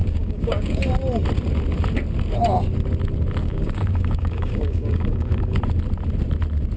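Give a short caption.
Subaru Impreza WRX STI's flat-four engine running under load, a steady low drone heard from inside the cabin with road noise, as the car is driven hard on a loose course.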